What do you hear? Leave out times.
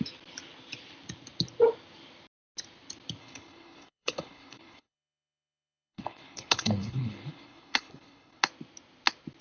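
Computer keyboard typing: irregular, quiet keystroke clicks.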